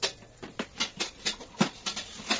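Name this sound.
metal bars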